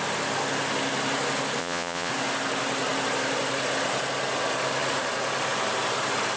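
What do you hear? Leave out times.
Massey Ferguson 35X tractor's three-cylinder Perkins diesel engine idling steadily.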